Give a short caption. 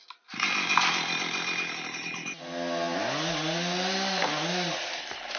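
Chainsaw cutting into the trunk of a chestnut tree being felled.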